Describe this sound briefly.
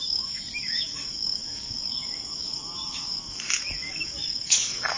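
Steady high-pitched chorus of insects chirping, with scattered short sharper chirps and clicks over it.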